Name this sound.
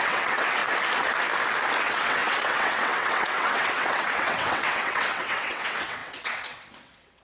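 applause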